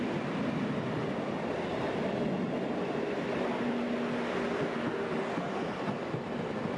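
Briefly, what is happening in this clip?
Passenger cars behind steam locomotive Union Pacific 3985 rolling past at speed, a loud steady clatter of wheels on rail. The locomotive's chime whistle sounds from up ahead in several separate blasts.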